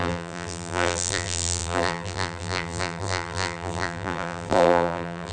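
A run of light, irregular crackling clicks and rasps from a wooden pepper mill being handled and ground, then a single sharp knock about four and a half seconds in, over a low steady hum.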